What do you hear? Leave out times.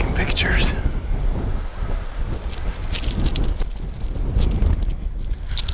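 Strong wind buffeting a chest-clipped lapel microphone, a heavy steady rumble, with the wearer's hard breathing picked up close to the mic.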